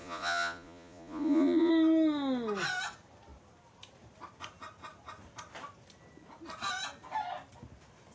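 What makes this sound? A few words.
chicken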